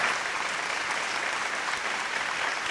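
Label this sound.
audience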